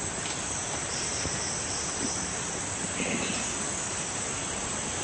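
A steady, high-pitched chorus of insects, unbroken throughout.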